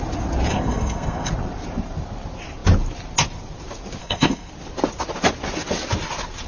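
Scattered sharp clicks and knocks of metal parts and hand tools handled on a workbench during reassembly of a driveshaft's tripod joint. The sharpest knock comes about three and a half seconds in.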